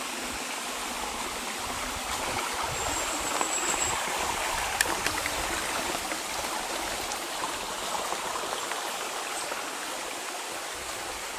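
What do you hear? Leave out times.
Steady rushing of flowing stream water.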